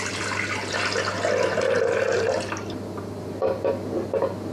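Ingredients poured into a bread machine's non-stick pan, a rushing pour for about three seconds, then a few short sharp knocks of the bowl against the pan as it is emptied.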